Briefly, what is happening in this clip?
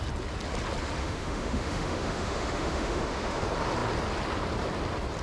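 Small waves washing over jetty rocks, with wind on the microphone.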